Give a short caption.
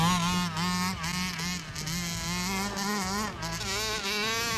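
HPI Baja 5B RC buggy's stock two-stroke petrol engine revving hard as the car is driven.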